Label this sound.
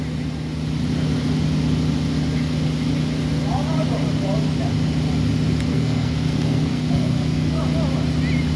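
engine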